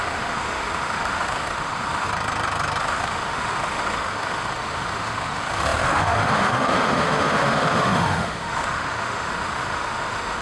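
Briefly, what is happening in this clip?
Case IH Farmall 95U's 4.5-litre four-cylinder turbo diesel idling steadily just after starting.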